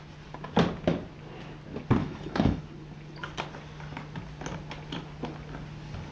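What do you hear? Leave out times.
Hard-shell suitcase being closed and handled on a carpeted floor: a series of knocks and clicks from the lid and latches.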